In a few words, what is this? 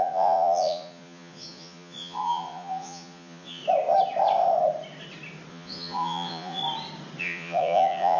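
dove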